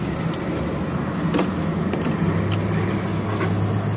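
Car engine idling steadily, heard from inside the cabin, with a couple of short, sharp taps partway through.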